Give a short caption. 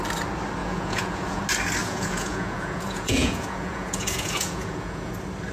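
Kitchen handling noises.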